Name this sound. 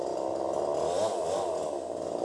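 chainsaw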